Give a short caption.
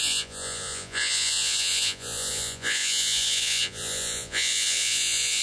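A man's rapid cyclical mouth breathing in somatic breathwork.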